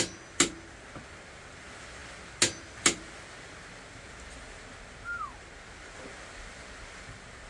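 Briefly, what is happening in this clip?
Click-type torque wrench set to 40 foot-pounds breaking over on a stock Cleveland oil pump drive shaft.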